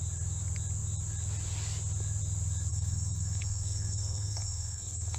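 Insects droning in a steady, high, even buzz, over a steady low rumble.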